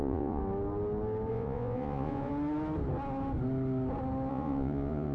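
Kawasaki ZX-10R sportbike's inline-four engine accelerating hard. The revs climb steadily for about three seconds, drop sharply at an upshift, then hold steadier with a few brief dips.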